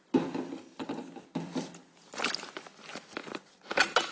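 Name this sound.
water dispenser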